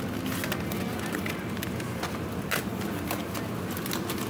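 Supermarket background noise: a steady hubbub with scattered light clicks and knocks, and one sharper knock about two and a half seconds in.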